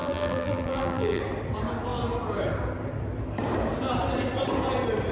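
A tennis ball bouncing on an indoor court, with one sharp knock standing out about three seconds in. The knocks echo around a large hall.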